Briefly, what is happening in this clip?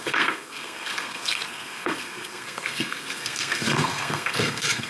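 Metal parts of a LuAZ-969M portal hub and its brake anchor plate knocking and clanking as they are handled and turned over on a workbench.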